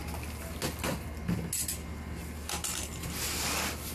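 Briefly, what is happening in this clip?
Cardboard shipping box being cut open with a box cutter and its flaps pulled apart.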